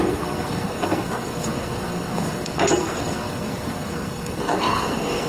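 Steel adjustable wrench clinking against a lathe tool holder as it is fitted to the cutter-clamping screw and tightened: a few light metal clicks, the sharpest just before two and a half seconds in.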